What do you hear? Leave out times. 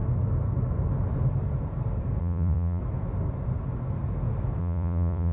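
Steady road noise inside a car cruising at highway speed: a low, even rumble of tyres and engine.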